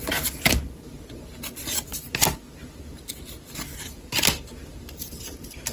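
A stack of baseball cards being handled and shuffled by hand, with faint rustling of card stock and three sharp clicks of card edges about two seconds apart.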